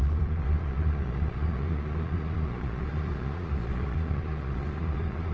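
Business jet's turbofan engine idling steadily just after a good start, heard inside the cockpit as a low, even rumble with a faint steady whine.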